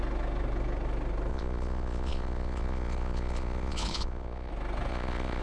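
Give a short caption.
Diesel tractor engine idling steadily.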